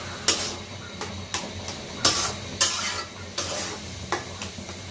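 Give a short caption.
Metal spatula scraping and knocking against a metal karahi as mashed eggplant is stir-fried in oil, with a steady sizzle underneath.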